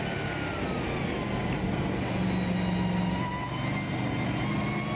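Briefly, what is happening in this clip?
Lotus Esprit V8 race car's engine at race pace, heard from inside the cockpit, loud throughout, its revs climbing and dropping again and again as it is driven through the gears and corners.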